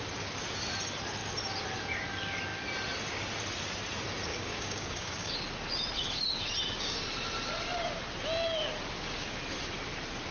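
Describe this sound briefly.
Outdoor ambience.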